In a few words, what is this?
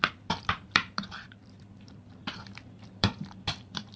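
food mixing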